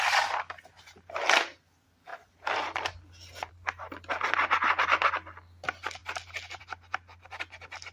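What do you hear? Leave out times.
Hard plastic cat treat puzzle being handled.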